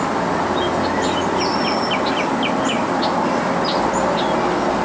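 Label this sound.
bird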